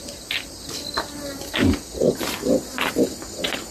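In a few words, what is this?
footsteps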